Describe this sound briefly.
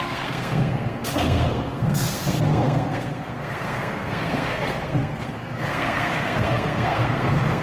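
A FIRST Robotics competition robot's electric drive and lift motors running as it raises a stack of plastic totes and drives it onto a plywood platform, with several knocks and thumps.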